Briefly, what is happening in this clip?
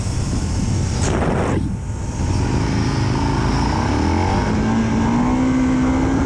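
Sport motorcycle engine pulling hard at speed under heavy wind noise.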